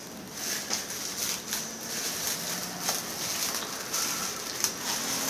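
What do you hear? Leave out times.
Plastic wrap crinkling and rustling as it is put back over paint cups, with many small crackles and clicks.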